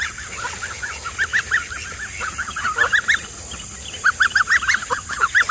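Several domestic geese honking in a quick run of short calls, growing louder and busier about three and a half seconds in.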